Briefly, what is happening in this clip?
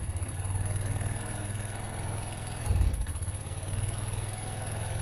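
2006 Kawasaki KLR650's single-cylinder four-stroke engine running cold just after a cold start, idling with a steady low beat. The throttle is blipped repeatedly.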